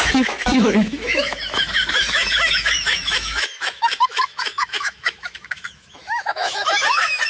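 A man's yell as he jerks back from the switch, then snickering laughter all through.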